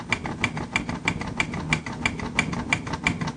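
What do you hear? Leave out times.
Soda-can gamma Stirling engine running, its crank and linkage ticking rapidly and evenly.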